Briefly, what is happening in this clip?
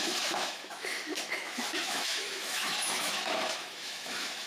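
A dog's hollow tube toy rolling, clattering and knocking across a lino floor as a German Shepherd noses and paws it, with sharp clicks throughout. The clatter comes in two long spells with a quieter stretch between them.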